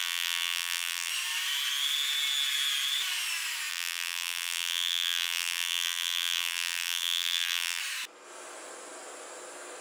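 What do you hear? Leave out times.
Rotary tool with a wire wheel whining at high speed, its pitch wavering as the wheel is pressed on and eased off a rusty steel screw.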